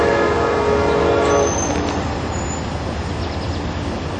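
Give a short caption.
Locomotive Nathan K5LA air horn on a MARC commuter train running through the station without stopping. It sounds in two long, steady blasts.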